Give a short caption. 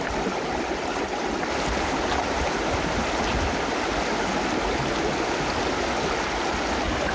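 Shallow river rushing and burbling over stones: a steady wash of running water.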